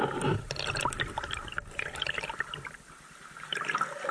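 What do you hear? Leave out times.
Water sloshing and gurgling against a camera held at the water's surface, with irregular small splashes and clicks.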